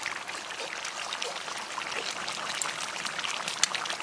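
A pan of fish curry with potato and brinjal bubbling at a steady boil: a continuous hiss of simmering liquid with small scattered pops.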